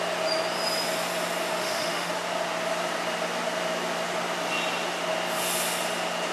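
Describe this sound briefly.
Taipei MRT C321 electric train pulling into the station and braking to a stop.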